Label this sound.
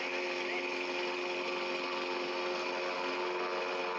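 aircart engine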